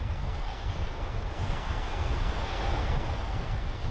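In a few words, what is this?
ocean waves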